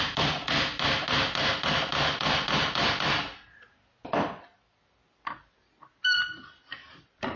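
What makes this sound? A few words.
hammer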